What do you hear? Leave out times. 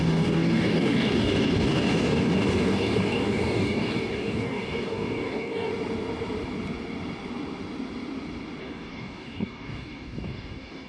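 NS Mat '64 (Plan V) electric multiple unit pulling away from the platform, its motors whining over the rumble of the wheels, the sound fading steadily as it draws off into the distance.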